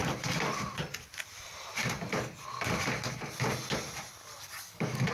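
Bosch front-load washer's plastic drain pump being pushed and twisted into its housing: an irregular run of plastic knocks, clunks and scrapes as it is worked into place.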